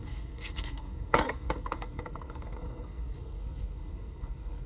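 Small metal tool handling: one sharp metallic click with a brief high ring about one and a half seconds in, followed by a quick run of fine ticks that die away, over a low steady hum.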